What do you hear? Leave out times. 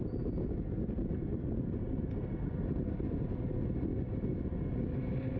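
Onboard sound of a Caterham Seven racing, with its open cockpit: the engine at full effort, its pitch rising under acceleration and dropping at gear changes several times, under heavy wind noise on the microphone.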